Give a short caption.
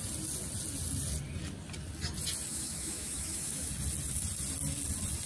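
Water spraying from a hose-end spray wand onto succulents and gravel: a steady hiss with a low rumble under it.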